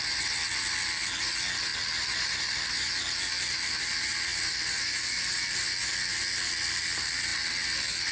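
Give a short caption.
Dremel rotary tool running at high speed, its abrasive stone bit grinding and polishing the inside of an aluminium cylinder head port: a steady high-pitched whine with a scratchy hiss.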